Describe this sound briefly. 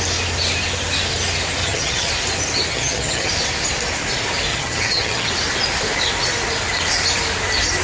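Outdoor ambience of many small birds chirping, short scattered calls over a steady background hiss.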